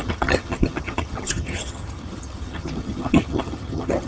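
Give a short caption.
Close-miked biting and chewing of a frozen ice cream bar with a pink coated shell: dense, irregular crackles and crunches throughout.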